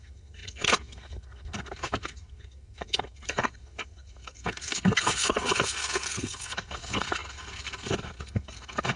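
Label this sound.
scrubbing brush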